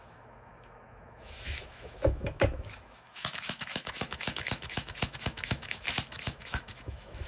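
Tarot deck being shuffled by hand: a couple of soft thumps, then, from about halfway in, a quick run of card clicks, about seven a second, lasting some three and a half seconds.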